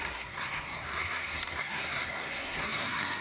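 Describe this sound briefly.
Motocross bike engines revving hard and falling back over and over as the rider shifts and throttles through the pack, the onboard bike loudest, with other dirt bikes close by.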